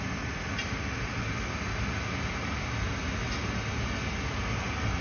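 Steady low rumbling roar of a glassblowing studio's running gas furnace and fans, with a few faint clicks near the end.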